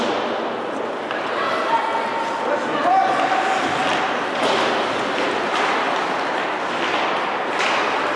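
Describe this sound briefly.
Ice hockey game in an echoing indoor rink: spectators calling out and chattering indistinctly, with repeated thuds and slams of the puck and sticks against the boards.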